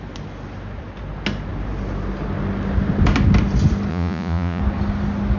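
Lakewood 200 20-inch box fan: a click about one and a half seconds in, then the fan's steady motor buzz comes in and its rushing air grows louder. A few sharp knocks of the cabinet being handled come a little after three seconds in.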